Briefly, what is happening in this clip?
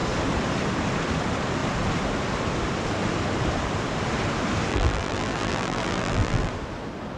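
Loud, steady rush of whitewater around a kayak running a creek rapid, with wind buffeting the microphone and a few low thumps.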